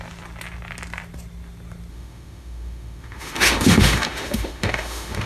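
A loud thump with rustling about three and a half seconds in as the Akita puppy lunges onto the rubber ball, followed by softer rustles and clicks as she mouths it.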